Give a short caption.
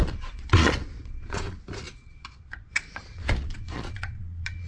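Workshop tool work on a brushcutter's recoil starter.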